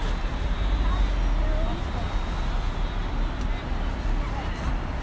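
Road traffic: cars and taxis idling and moving in slow traffic close by, a steady low rumble. Indistinct voices of people walking are mixed in.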